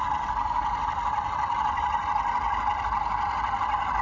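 Bachmann OO gauge Class 47 model diesel locomotive running along the track, giving a steady, unchanging engine-like drone.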